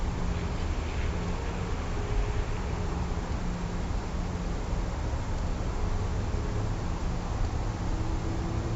World Listening Day. There is a steady background noise of distant traffic and then you can hear ravens, a magpie, a blue wren, a magpie lark, crested pigeons flying - and one of my chickens.
Barton ACT, Australia, 18 July 2010